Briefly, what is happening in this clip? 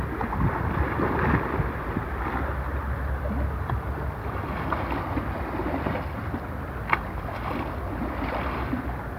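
Small sea waves lapping and splashing against shoreline rocks in irregular surges, with wind rumbling on the microphone.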